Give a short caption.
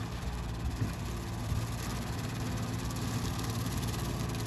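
Skid steer engine running steadily.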